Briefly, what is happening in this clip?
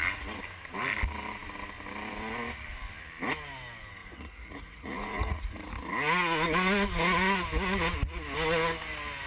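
Yamaha YZ125 two-stroke dirt bike engine revving hard under way, its pitch climbing in several quick rises as it pulls through the gears.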